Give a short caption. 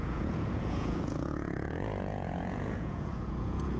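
Honda CRF450R's single-cylinder four-stroke engine revving up and falling back again and again as the dirt bike is ridden hard on a motocross track, heard on board, with an occasional knock.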